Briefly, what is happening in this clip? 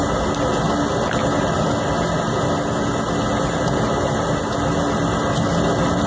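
Shallow lake water lapping and trickling in the shallows.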